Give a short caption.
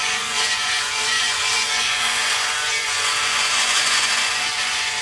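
Braun Series 6 electric foil shaver running with a steady motor buzz while it is worked over thick stubble, with an uneven crackle of cut whiskers on top.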